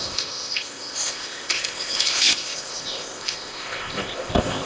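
Small birds chirping and singing in many short high notes and quick falling whistles. A short, sharp rustle about two and a half seconds in is the loudest sound, with a few soft low knocks near the end from camp gear being packed.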